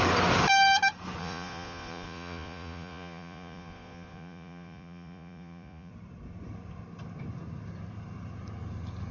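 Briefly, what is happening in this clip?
Tata 2518 tipper truck's diesel engine pulling through pond water, growing louder and rising in pitch as it comes closer.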